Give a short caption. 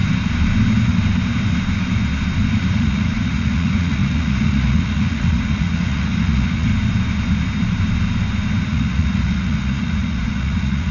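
Cessna 172XP's six-cylinder Continental IO-360 engine and propeller running steadily in flight, a constant low drone heard from outside under the wing.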